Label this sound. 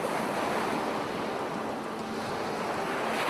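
ocean waves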